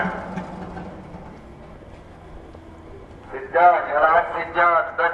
:jaramanah: :street vendor II: - three